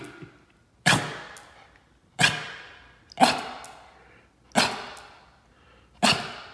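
Yorkshire terrier giving short, sharp, sneeze-like barks, about seven of them at roughly one a second, each trailing off in a brief echo.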